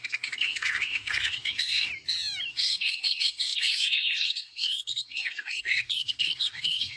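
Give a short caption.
Songbirds singing and chirping in a dense, continuous chorus of quick high twitters and trills.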